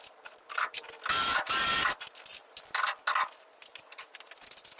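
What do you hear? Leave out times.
Cordless drill run in about six short bursts, drilling through the reinforcement ring into the aluminium wing skin of a kit aircraft, with small metallic clicks and handling of clecos between the bursts.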